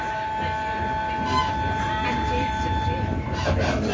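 Passenger train running, heard from inside the carriage: a low rumble under a steady whine of several held tones.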